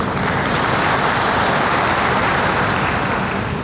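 A large audience applauding, a steady wash of clapping that swells slightly and then fades away near the end.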